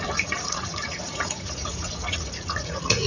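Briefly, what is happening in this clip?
Spinach and minced-meat stew simmering in a stainless steel pot, a faint crackle of small bubbles.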